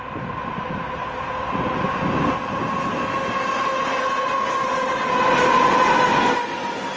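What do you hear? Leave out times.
A CN freight train's GE diesel locomotives approaching with the horn sounding; the horn grows louder.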